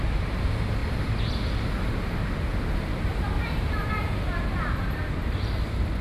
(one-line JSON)
{"title": "鹽埕區光明里, Kaoshiung City - The plaza at night", "date": "2014-05-13 20:57:00", "description": "The plaza at night, Traffic Sound, Birds singing", "latitude": "22.62", "longitude": "120.28", "altitude": "11", "timezone": "Asia/Taipei"}